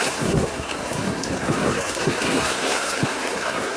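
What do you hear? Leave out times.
Flowing river water with wind gusting on the microphone.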